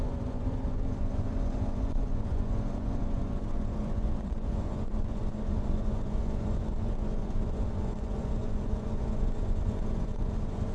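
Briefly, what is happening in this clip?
Toyota GT86's FA20 flat-four engine at full throttle, heard from inside the cabin.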